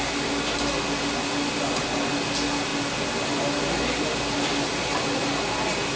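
Steady low hum and background noise, with a few faint taps of a sashimi knife on a wooden cutting board as fish is sliced.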